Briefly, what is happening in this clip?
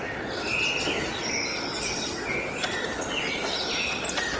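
A busy chorus of birds: many short, high chirps and calls overlapping.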